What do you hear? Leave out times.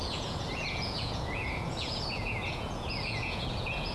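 Many small birds chirping and twittering continuously, over a steady low rumble.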